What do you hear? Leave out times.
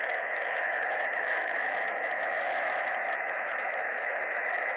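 Several Panavia Tornado jets' RB199 engines running on the ground, heard from a distance as a loud, steady rushing noise while the jets hold before take-off.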